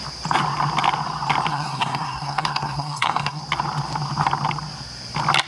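Plastic top piece being screwed onto the bell of a poultry bell waterer by hand: irregular plastic clicks and rubbing close by, over a steady low hum.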